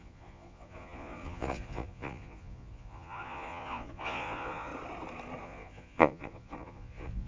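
Electric motor and gears of a radio-controlled scale crawler truck whining as it climbs past close by, mixed with wind on the microphone and rustling grass. A sharp knock about six seconds in.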